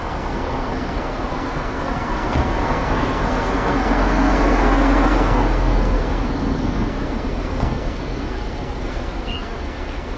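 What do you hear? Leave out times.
Vehicle noise.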